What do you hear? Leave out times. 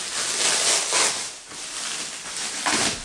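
Thin plastic luggage wrap crinkling, rustling and tearing as it is cut with a knife and pulled off a backpack.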